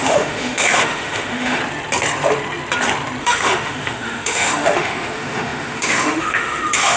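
Metal spatula stirring and scraping shredded cabbage around a steel kadai while it sizzles, with a scrape against the pan about once a second.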